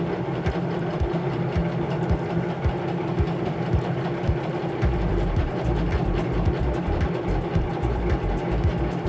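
A steady mechanical hum with a fast, even run of soft ticks, like a small machine running; a deeper low rumble joins about halfway through.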